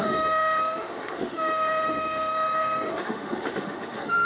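Train horn sounding three blasts, the middle one the longest at about a second and a half, over the running rumble and clatter of the moving train.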